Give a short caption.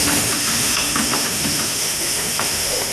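Grated cauliflower sizzling in olive oil in a frying pan while a wooden spatula stirs it: a steady frying hiss with scattered light taps and scrapes of the spatula against the pan.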